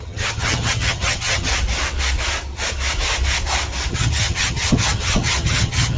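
Sock-clad feet shuffling across Altro vinyl safety flooring, the soles rubbing the sheet in quick, even strokes about four or five times a second, with low thuds from the floor underneath.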